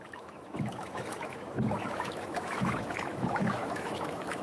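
Water slapping and lapping against a boat's hull in a calm sea, with irregular low splashes over a steady wash. It fades in from silence over the first second.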